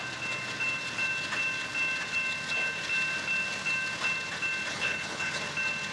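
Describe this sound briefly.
Freight train rolling past a grade crossing.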